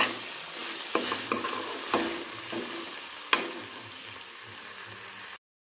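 Goose and potato curry sizzling in a stainless steel kadai while a metal ladle stirs it, scraping and knocking against the pan every second or so. The sound cuts off suddenly about five seconds in.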